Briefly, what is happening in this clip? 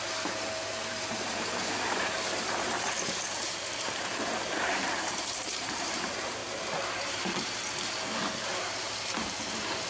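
Red stick vacuum running steadily with its floor head passing over a hardwood floor, sucking up scattered spilled dirt and debris that crackles and rattles as it goes up the wand.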